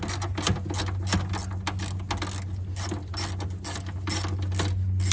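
Ratchet clicking rapidly and unevenly as it backs off a 10 mm nut on an engine-bay bracket, over a steady low hum.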